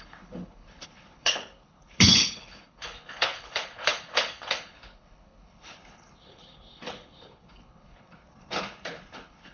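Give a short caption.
Hand tools working at a dirt bike's rear wheel axle.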